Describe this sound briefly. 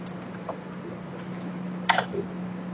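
Scattered, faint clicks of a computer keyboard and mouse being worked.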